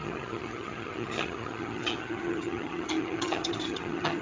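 A metal ladle clinking lightly against a pan of Maggi noodles a handful of times, over a steady hum; a steady mid-pitched tone joins about halfway through.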